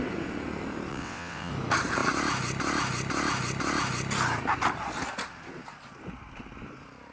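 A motorcycle engine running hard during a wheelie, then, about one and a half seconds in, the crash of the failed wheelie: the bike goes down and clatters and scrapes on the asphalt for about three seconds with sharp knocks, then dies away.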